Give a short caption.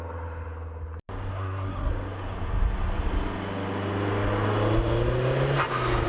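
Mazdaspeed 3's turbocharged 2.3-litre four-cylinder through a catted downpipe and a non-resonated Magnaflow cat-back exhaust, revving and accelerating, its pitch rising and falling again and again.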